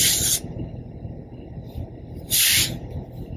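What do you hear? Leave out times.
Four short scratchy swishes of a fineliner pen drawing lines on paper and the sheet sliding on a wooden desk.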